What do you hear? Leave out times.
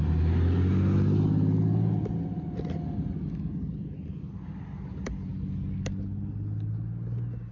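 Sports car engines accelerating away one after another, their pitch climbing and dropping back at each upshift through the gears.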